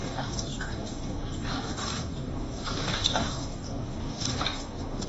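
Spoon stirring and folding chunky avocado salsa in a bowl: irregular wet squelches and small clicks over a steady low background hum.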